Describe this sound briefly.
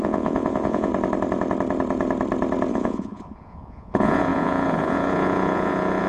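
Raduga R10R 10 cc two-stroke glow-plug model aircraft engine, fitted with a muffler, hand-started by flicking the propeller.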